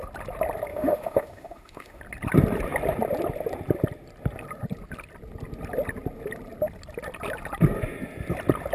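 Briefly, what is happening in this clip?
Muffled underwater sound heard through a camera's waterproof housing: water gurgling and washing around it, swelling and fading, with many irregular clicks and knocks.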